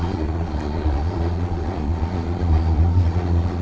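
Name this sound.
washing machine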